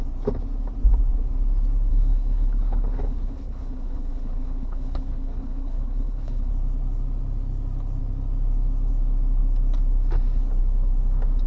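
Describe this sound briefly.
Car cabin rumble from a car driving along a rough dirt bush track: a steady low engine and tyre rumble with scattered knocks and rattles as it goes over bumps.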